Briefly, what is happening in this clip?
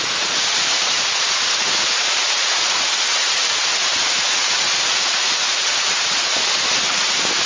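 Gas camp stove burner hissing steadily under a pot of water being brought to the boil.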